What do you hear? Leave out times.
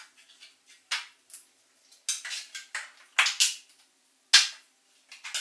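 Thin-walled 3D-printed plastic wing sections of a model plane being handled, knocked together and set down on a table.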